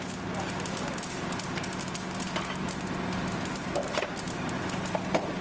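Structure fire crackling and snapping, with a couple of louder cracks about four and five and a half seconds in, over the steady hum of a fire engine's running engine.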